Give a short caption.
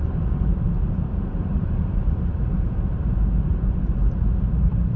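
Hyundai IONIQ driving along, heard from inside the cabin: a steady low rumble of tyres and road, unchanging throughout.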